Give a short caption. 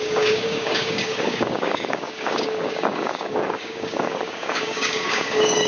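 Passing train of vintage heavyweight passenger coaches at close range: steel wheels clicking over rail joints and rumbling on the track, with high-pitched wheel squeal that comes and goes.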